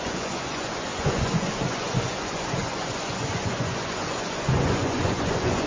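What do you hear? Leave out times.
Steady rain with rolling thunder.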